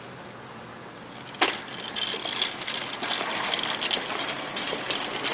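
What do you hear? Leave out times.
Background noise of a large indoor hall, with scattered sharp clicks and knocks.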